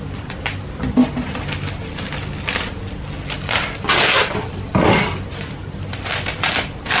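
Plastic cling wrap crinkling and rustling as bleach-soaked, rubber-banded fabric bundles are wrapped by hand, with scattered light clicks and knocks. The louder rustles come about three and a half and four and a half seconds in.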